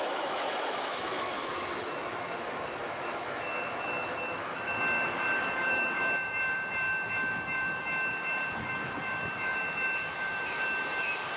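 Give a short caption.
Metra bilevel gallery commuter cars rolling past close by, a continuous rumble of wheels on rail with a rhythmic clickety-clack over the rail joints.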